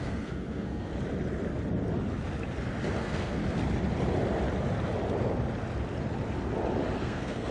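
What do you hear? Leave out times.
Low drone of the 90 m container ship HARUKAZE's engine as it passes, with wind on the microphone and water wash.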